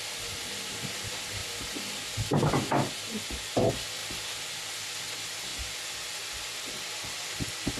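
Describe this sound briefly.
Steady sizzle of meat-filled tortillas frying in a pan, with a few short knocks from handling on the worktop.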